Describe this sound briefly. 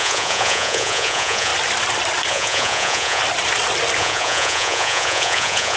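Steady running water with a fine trickling texture, used as the masking sound bed of a subliminal audio program.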